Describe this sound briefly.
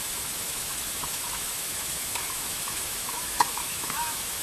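Distant knocks of a tennis ball being hit and bouncing on a clay court. There are a handful of sharp knocks.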